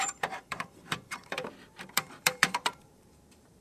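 Apple laptop charger being unplugged and pulled out of a power strip inside a desk's aluminium pop-up outlet box: a quick run of sharp plastic clicks and knocks against the metal housing, stopping about three seconds in.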